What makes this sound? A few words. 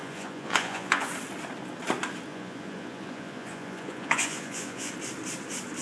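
spray bottle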